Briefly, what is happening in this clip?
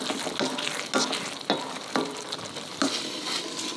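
Rice sizzling in a frying pan as hot stock is ladled over it, with scattered sharp clicks and taps from the ladle and pan.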